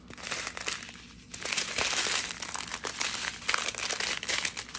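Small plastic bags of diamond painting drills crinkling and rustling as they are handled and sorted, louder from about a second in.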